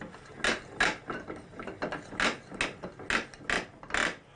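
Pattern maker's vise being cranked, its metal screw and jaws giving a series of sharp, uneven clicks and clunks, about two a second.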